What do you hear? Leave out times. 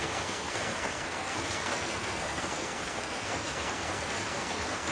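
Long beans and eggplant sizzling in a steel wok over a gas flame, a steady hiss.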